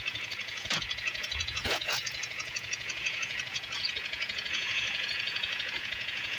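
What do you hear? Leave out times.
Shovel and steel mortar pan knocking and scraping as the pan is loaded with mortar and hoisted onto a shoulder.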